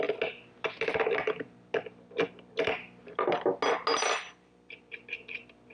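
Metal clinks and clatter as a wrench works the arbor nut of a router and the steel cutters, bearing and nut of a stacked rail-and-stile bit are taken apart by hand to swap the cutters round. The clatter is dense for the first four seconds or so, then thins to lighter ticks.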